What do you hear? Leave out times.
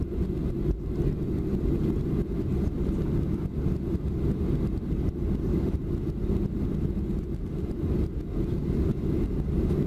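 Boeing 737-400's CFM56-3 turbofan engines at taxi power, heard from inside the cabin over the wing as a steady low rumble while the airliner taxis.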